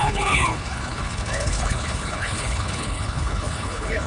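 A child's high voice calls out briefly at the start, then fades under a steady low outdoor rumble.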